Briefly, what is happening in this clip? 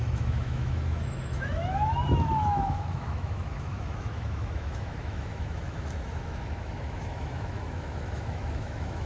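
Steady low rumble of idling vehicle engines in stopped traffic.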